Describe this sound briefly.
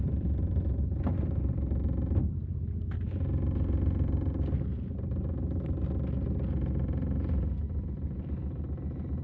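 Small outboard motor running steadily at low throttle, pushing the boat along, with a few short knocks against the hull.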